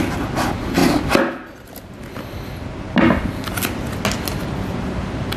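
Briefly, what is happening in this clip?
Serrated knife sawing and scraping at a flash drive's plastic blister packaging, with irregular clicks and crackles of handled plastic.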